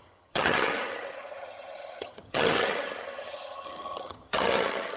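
Nail gun firing three nails, about two seconds apart, into a cedar rail board. Each shot is a sharp bang that rings out for about a second.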